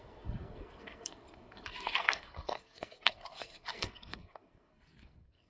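Crunchy scraping and clicking handling noise from a gloved hand rubbing close to the microphone, a dense cluster of scrapes and clicks in the middle, then quieter.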